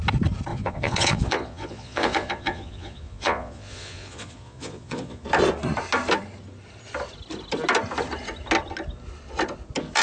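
Hand ratchet wrench clicking in short, irregular bursts as metal fittings on the tractor's hydraulic valve are turned, with a louder clatter of metal near the end.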